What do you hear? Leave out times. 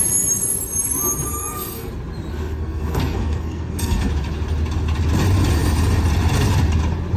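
McNeilus ZR automated side-loader garbage truck running.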